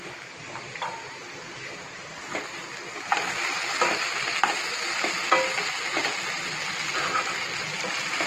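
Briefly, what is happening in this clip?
Colocasia (taro root) cubes sizzling as they roast in oil in a non-stick kadai, with no water added, being turned with a steel slotted spatula that scrapes and clicks against the pan.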